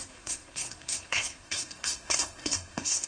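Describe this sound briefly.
Wire whisk beating cake batter in a stainless steel bowl.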